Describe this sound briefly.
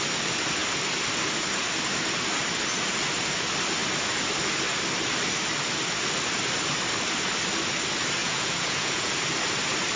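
Shallow rocky stream running over boulders and small rapids: a steady, unbroken rush of water.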